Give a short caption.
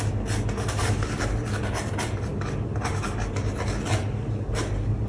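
Pen scratching on sketchbook paper in quick, repeated sketching strokes, over a steady low hum.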